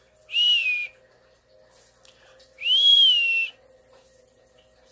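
A person whistling twice: a short high whistle that dips slightly in pitch, then, about two seconds later, a longer one that rises and falls.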